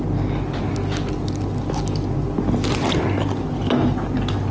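A person biting and chewing a mouthful of food at close range, quietly, with small crunching clicks and one brief louder knock about three and a half seconds in.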